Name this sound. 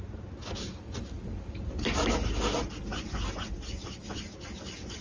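paintbrush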